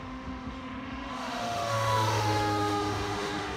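Radio-controlled WW2 warbird model's engine and propeller running steadily in flight, getting louder as the model passes close and dropping in pitch as it goes by, about one and a half seconds in.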